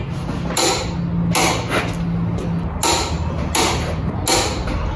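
Click-type torque wrench set to 120 ft-lb clicking as it reaches torque on the flywheel bolts: six sharp metallic clicks, roughly a second apart.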